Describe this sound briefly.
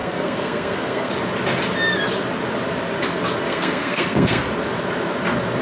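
A wooden door being opened and shut.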